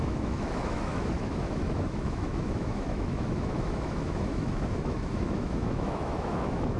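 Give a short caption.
Steady wind noise buffeting the microphone of a moving motorcycle.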